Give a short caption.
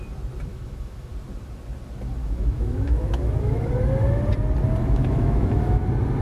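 Road and tyre rumble inside the cabin of a Mazda RX-8 converted to a Nissan Leaf electric motor.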